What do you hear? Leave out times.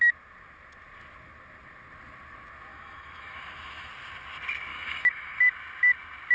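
Paragliding variometer beeping.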